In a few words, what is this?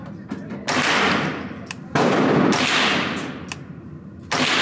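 rifle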